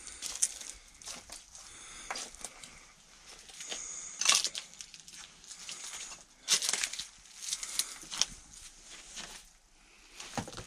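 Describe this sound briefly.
Footsteps crunching and scraping on loose brick rubble and debris, a steady run of irregular crackles with a few sharper cracks.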